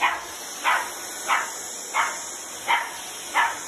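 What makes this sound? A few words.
dog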